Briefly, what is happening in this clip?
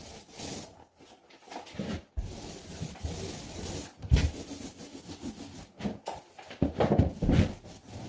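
Paint roller on an extension pole being rolled over a wall in irregular back-and-forth strokes, with short pauses and a few louder knocks.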